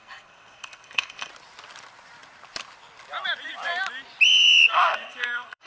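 Scattered sharp knocks as a youth football play is run, with shouting voices, then one short, loud whistle blast about four seconds in that blows the play dead.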